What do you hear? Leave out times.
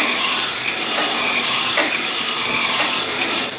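Small K'NEX electric motors driving a train of plastic gears, a whirring clatter with light clicks.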